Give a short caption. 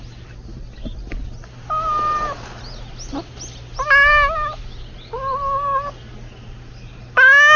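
Cat yowling in a fight standoff between an orange-and-white cat and a calico.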